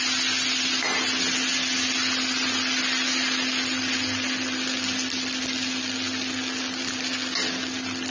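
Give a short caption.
Rice frying in a steel kadhai, sizzling steadily as it is stirred, with a few scrapes of a perforated steel spatula against the pan.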